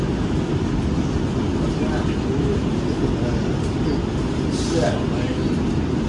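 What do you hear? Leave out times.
LA Metro E Line light-rail train running at speed, heard from inside the car: a steady, unbroken low rumble of wheels on rails and traction motors.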